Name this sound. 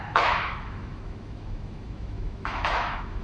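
breathing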